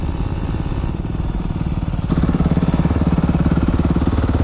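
Dirt bike engines running as the bikes ride at low speed. About two seconds in, the sound jumps abruptly to a louder, fuller engine note that holds steady.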